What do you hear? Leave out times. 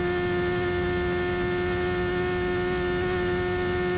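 Kawasaki ZX10R inline-four sport bike with an SC Project exhaust, pulling at high revs at speed.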